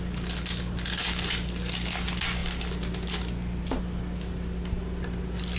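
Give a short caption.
Foil wrappers of Topps Stadium Club baseball card packs being torn open and crinkled by hand, one pack after another, in short irregular rips.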